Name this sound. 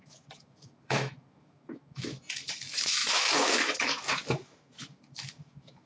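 trading cards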